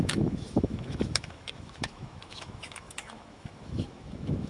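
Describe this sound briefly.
Small gear being handled by hand: irregular clicks, small knocks and rustling.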